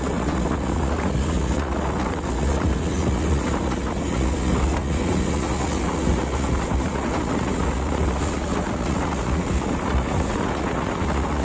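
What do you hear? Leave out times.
Motorcycle riding along at steady speed, its engine running under a constant rush of wind buffeting the microphone.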